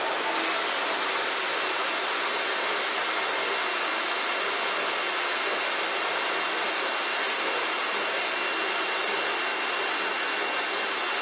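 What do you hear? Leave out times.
Ridgid R4516 10-inch, 15-amp jobsite table saw switched on and free-running with no cut, its motor and blade making a loud, steady rush that reads right at 100 dB on a sound level meter.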